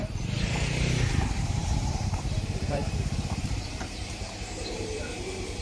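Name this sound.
motorcycle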